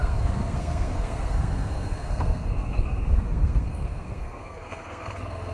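BMW R1200 GS's boxer-twin engine running at low speed, a low pulsing rumble that quietens about four and a half seconds in.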